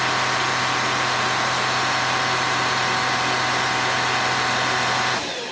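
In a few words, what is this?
vacuum cleaner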